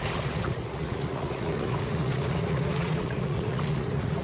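Wind buffeting the microphone over water washing and splashing along the hull of a sail-driven kayak. The sound is a steady rumble with small splashes.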